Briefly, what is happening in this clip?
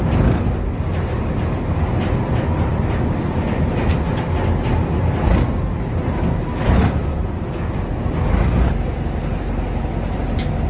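A boat engine running with a steady low rumble, with scattered irregular knocks and clatters over it.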